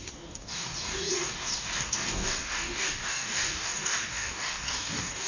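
Cats crunching dry kibble from plates, a run of short irregular clicks, with birds calling in the background.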